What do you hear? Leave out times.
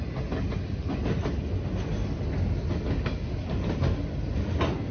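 Freight train of autorack cars rolling steadily past, a constant loud rumble with the wheels clicking over the rail joints.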